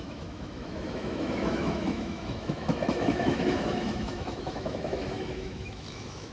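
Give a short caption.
Passenger train cars rolling along the rails with a steady rumble. After an abrupt break, a train horn sounds in a series of about seven short blasts.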